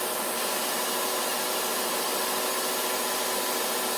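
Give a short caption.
NC bell-knife leather skiving machine running at a steady pace, its motor and spinning bell knife giving an even whir with several held tones, while the edge of a leather piece is fed through to thin it for a seam allowance.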